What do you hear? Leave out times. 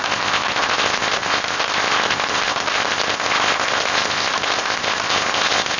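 Rain falling on an umbrella: a steady, dense rattle of many small raindrops hitting the fabric.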